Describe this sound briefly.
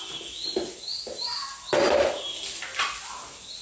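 Handfuls of peanuts dropped into a white-coated frying pan, rattling against the pan in three or four short bursts.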